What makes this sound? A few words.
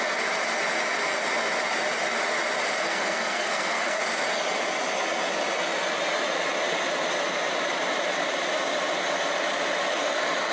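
camping stove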